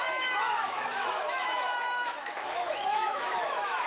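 Several voices shouting excitedly over one another, cheering a goal.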